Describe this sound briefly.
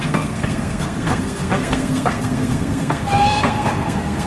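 Passenger train passing close by, its wheels clicking steadily over the rail joints.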